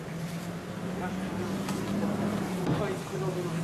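Steady low hum of an idling truck engine, with a single sharp knock about three seconds in and faint men's voices.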